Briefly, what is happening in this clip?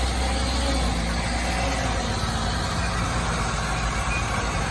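Loaded sugarcane truck's engine running as it drives along a dirt track.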